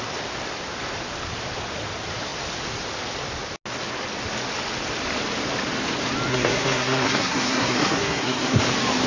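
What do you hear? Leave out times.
Wind and rushing surf as boats run through rough inlet water, with brief cuts in the sound.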